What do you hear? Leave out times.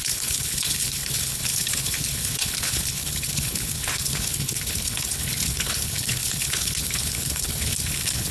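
Log fire crackling.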